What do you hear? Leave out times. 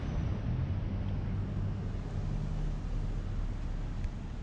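City street traffic.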